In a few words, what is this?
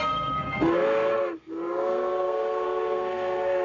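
steam locomotive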